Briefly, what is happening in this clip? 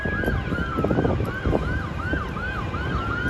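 Emergency vehicle sirens alternating between a slow rising and falling wail and a fast yelp.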